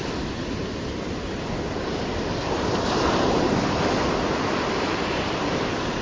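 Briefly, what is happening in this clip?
Ocean surf breaking on a sandy beach.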